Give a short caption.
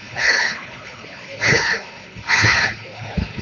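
Harsh cawing calls, typical of crows, five in all.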